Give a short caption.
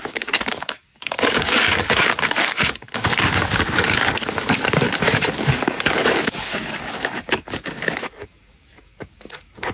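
Brown kraft paper and a kraft paper bag being folded, creased and handled, in stretches of crinkly paper rustling broken by short pauses.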